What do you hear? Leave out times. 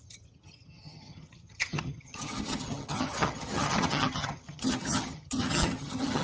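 Crunching a mouthful of powdery freezer frost.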